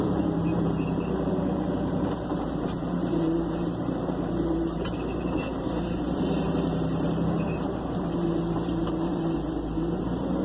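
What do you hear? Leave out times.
Tractor engine running under loader work, its pitch rising and falling several times as the front-loader bale grab handles a large square straw bale.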